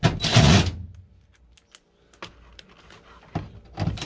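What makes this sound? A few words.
tool handling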